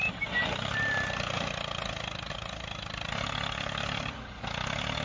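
Diesel tractor engine running steadily at a low, even pitch, with a few short high chirps about half a second in.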